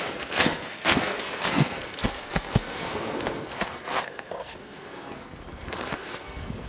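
Footsteps crunching through deep snow, an uneven series of short crunches roughly one or two a second.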